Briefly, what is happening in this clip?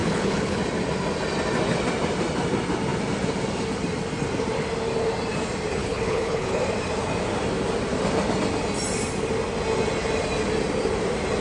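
CSX mixed freight train's cars rolling past at speed: steady rumble and clatter of steel wheels on the rails.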